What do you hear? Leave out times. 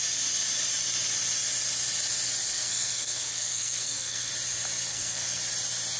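AC electric feed-water pump running steadily, pumping water into a steam boiler: a constant low hum with a steady high hiss over it.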